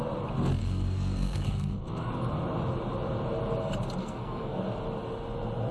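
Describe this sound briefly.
Mercedes-AMG C63's V8 engine heard from inside the cabin, running hard on track under varying throttle.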